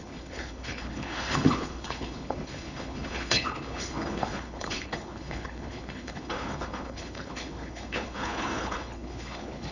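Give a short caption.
Wolfdog eating raw beef slices from a plate: irregular chewing, licking and lapping with small clicks of teeth and tongue against the plate.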